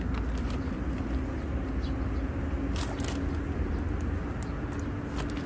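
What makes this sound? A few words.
motor hum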